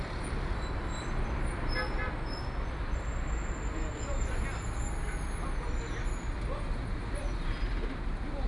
South Xizang Road, Shanghai - In front of the Convenience stores
In front of the Convenience stores, Traffic Sound, Various brake sounds, Binaural recording, Zoom H6+ Soundman OKM II
Shanghai, China